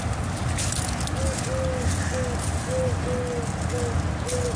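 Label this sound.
bird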